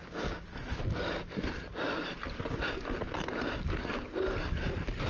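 Uneven knocks and rattles of a bike bouncing over a rough trail during an enduro stage run.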